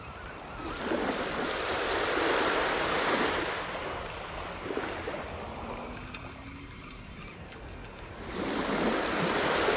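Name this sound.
waves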